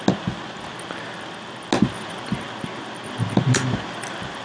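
A few sharp computer mouse clicks, three clear ones roughly two seconds apart with fainter ticks between, faint against a quiet background.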